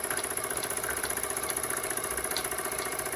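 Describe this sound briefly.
Jensen 25GR toy steam engine running steadily with an even, fast beat.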